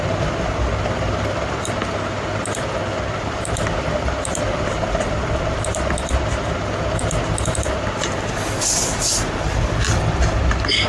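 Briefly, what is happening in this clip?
Steady background hum with scattered sharp clicks, typical of working a computer mouse and keys.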